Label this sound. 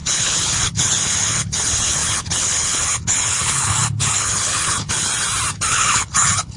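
bird chick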